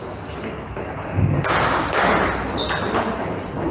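Table tennis ball bouncing between points. There are two sharp ticks about half a second apart near the middle, followed by a few fainter ones, and a soft dull thud just before them.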